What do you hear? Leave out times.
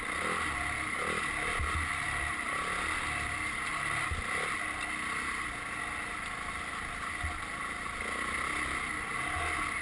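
Dirt bike engine running steadily while being ridden, with wind rumbling on the microphone and a few short knocks from the rough ground.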